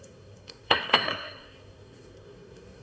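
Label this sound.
glass dish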